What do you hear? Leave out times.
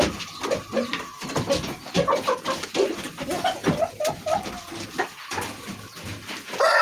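Rooster crowing.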